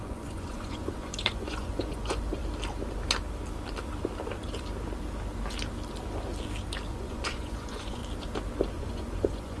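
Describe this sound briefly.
A person chewing and biting braised pork spare ribs and rice, eaten by hand, with frequent short, sharp mouth clicks.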